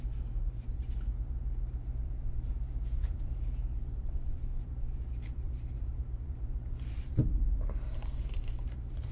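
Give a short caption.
Trading cards being handled, sorted and set down on a table, giving scattered soft clicks and short rustles over a steady low hum.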